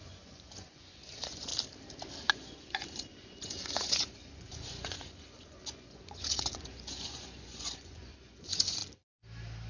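Water at a rolling boil in a wok, bubbling with irregular pops and crackles.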